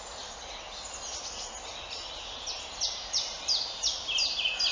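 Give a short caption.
Several songbirds singing in woodland, overlapping rapid trills and chattering phrases coming one after another, over a steady background rush.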